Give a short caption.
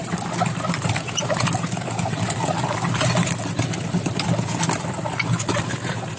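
Meat grinder mincing raw chicken: wet squishing with many small clicks as the meat is forced through.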